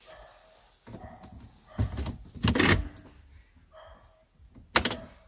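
Clicks and clunks from a key being worked in an Audi A6 C6 ignition lock, four loud knocks about a second apart in two pairs.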